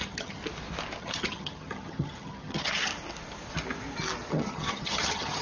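Close-up eating sounds: chewing a sweet potato and egg sandwich, with its paper wrapper crinkling now and then as it is handled. There are short, crisp sounds several times with quiet chewing between them.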